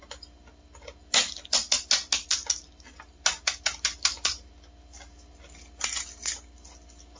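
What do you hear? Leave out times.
Close-up eating sounds.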